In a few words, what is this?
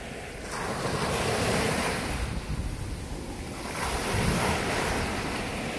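ocean waves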